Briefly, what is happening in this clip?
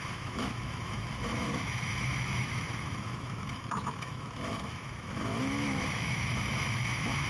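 Off-road motorcycle engines running, heard through a helmet-mounted camera.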